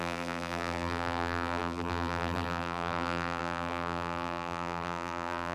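Lexus 1UZ-FE V8 in a lifted Toyota Tacoma, held at steady revs under load as the truck spins its tires in a burnout, with tire noise over a steady engine note that eases slightly about two and a half seconds in.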